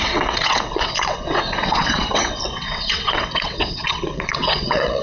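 A man chewing a mouthful of food close to the microphone, with irregular small clicks and crunches.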